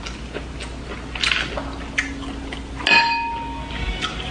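Tableware clinking during a meal: a few light clicks and taps, then one sharp clink with a short ring about three seconds in, as a dish is struck.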